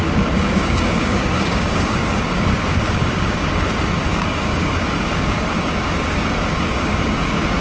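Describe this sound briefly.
Weatherly 620B crop-duster's engine and propeller running steadily through landing rollout and taxi.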